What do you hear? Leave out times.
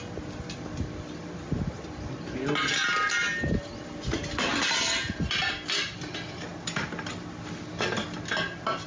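Rusty square steel tubing clanking and scraping against other steel parts and the concrete floor as it is handled and fitted, in irregular clusters of metallic knocks and clinks.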